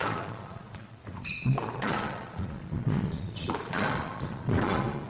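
A squash rally: the rubber ball is struck hard by the rackets and slams into the walls of a glass court, about once a second, each hit ringing briefly in the hall. Court shoes squeak shortly before one and a half seconds in.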